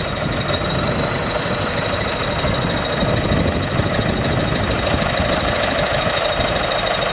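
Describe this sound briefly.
Crawler bulldozer's diesel engine running under load as the blade pushes soil, a dense low rumble with a steady high whine over it.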